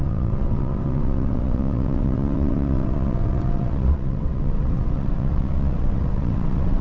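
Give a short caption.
2024 Mercedes-AMG GLS 63's 4.0-litre twin-turbo V8 accelerating, heard from inside the cabin. The engine pitch climbs through the gears of its nine-speed automatic.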